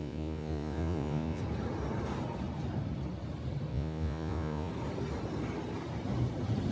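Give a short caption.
Autorack cars of a CSX freight train rolling past.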